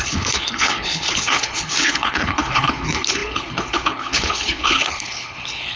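Handling noise: a run of irregular clicks and knocks with rubbing and scraping between them, the loudest knocks about two seconds in and again around four and a half seconds in.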